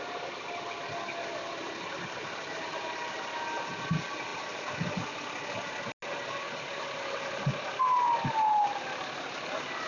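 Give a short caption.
Fire trucks, an aerial ladder truck closest, driving slowly past with their engines running over a steady street hum.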